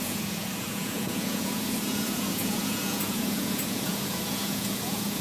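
Steady background noise with a faint hum and a few light taps as a clutch disc is handled and aligned on its pressure plate, with one short, sharper clink near the end.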